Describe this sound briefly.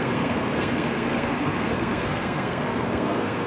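Steady hum and hiss of a shinkansen train standing at the platform with its doors open, a faint low tone held under the noise and a few light ticks.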